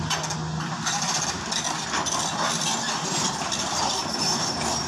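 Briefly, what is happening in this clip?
Crawler excavator's diesel engine running under load with its hydraulics working as the machine drives itself down off a transport truck. A steady, dense mechanical noise.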